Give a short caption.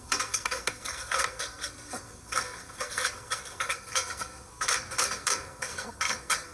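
Chickens pecking at and around the camera: irregular rapid taps and clicks in clusters, over a steady low hum.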